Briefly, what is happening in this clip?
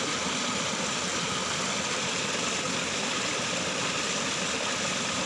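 Steady, even rushing noise with no distinct events or pitch.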